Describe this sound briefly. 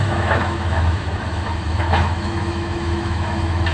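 Komatsu PC200-8 hydraulic excavator's diesel engine running steadily while it digs. Short, sharp clanks and knocks come now and then.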